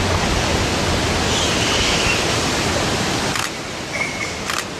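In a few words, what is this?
camera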